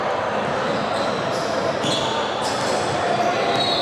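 Basketball being dribbled on a gym floor during play, with short high sneaker squeaks about two seconds in and near the end, over a steady murmur of voices echoing in the hall.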